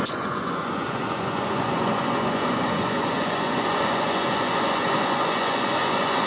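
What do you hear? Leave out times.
Bernzomatic propane hand torch burning with a steady hiss, its flame held on an aluminum coil tube to melt a flux-core repair rod into the leak.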